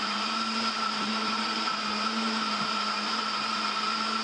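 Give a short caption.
Instant Ace countertop blender running steadily, blending a smoothie of bananas, ground flax seed, hemp and water: an even motor hum with a high whine over it.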